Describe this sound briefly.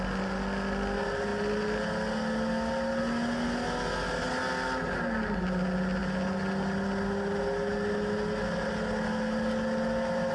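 BMW E30 race car's engine under hard acceleration, heard from inside the stripped cabin, its pitch climbing steadily.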